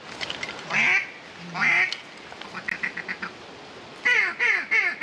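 Mallard duck call blown as hen quacks. There are two single quacks, then a quick stuttering run, then a string of falling quacks at about four a second starting a little past halfway: calling to bring passing ducks in to the decoys.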